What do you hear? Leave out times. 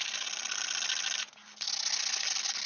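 Sandpaper on a sanding block rubbed by hand along the wooden body of an old fillister plane, in long runs of back-and-forth strokes with short pauses.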